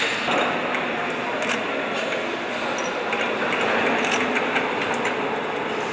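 Assembly-hall ambience: a steady hum and hiss of plant machinery with scattered light metallic clicks and clinks.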